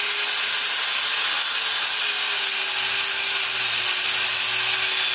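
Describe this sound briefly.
Angle grinder cutting through the bent, mushroomed ends of steel pins in an old plow wheel hub, its motor whining steadily.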